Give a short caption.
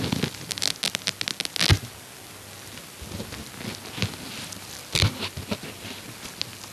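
Foam sponge covering a microphone being pinched, picked and torn apart by fingers close up: irregular scratchy rustling broken by sharp pops and clicks, several of them loud.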